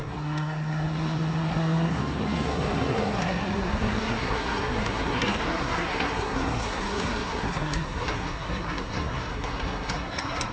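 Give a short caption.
Riding noise from a bicycle: wind buffeting the action camera's microphone over steady tyre and road noise.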